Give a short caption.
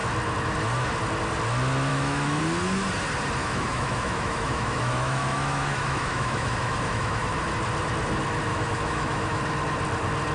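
A 1977 Arctic Cat Panther 5000 snowmobile's two-stroke engine running loud under way over snow, revving up and down.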